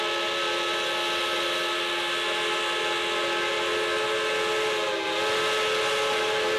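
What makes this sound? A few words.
steam whistle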